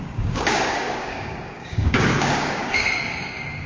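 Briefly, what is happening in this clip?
Squash rally.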